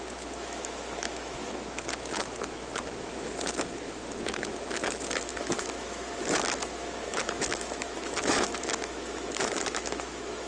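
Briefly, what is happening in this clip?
Vacuum cleaner running with a steady whine while its floor nozzle sucks up paper confetti and clumps of dust and lint from a hard floor. Pieces of confetti rattle and click up through the nozzle and wand in frequent, irregular sharp crackles.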